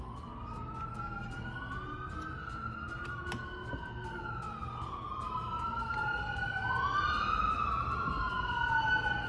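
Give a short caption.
Emergency vehicle sirens wailing, at least two at once, each sweeping up and down in pitch.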